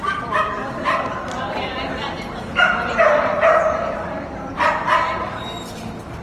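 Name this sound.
dog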